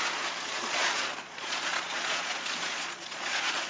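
Broad leaves of a butternut squash plant rustling and brushing as hands push them aside, in several swells.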